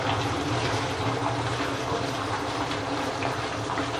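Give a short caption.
Red chicken curry cooking in a pan on the stove: a steady hiss with faint crackles, over a low steady hum.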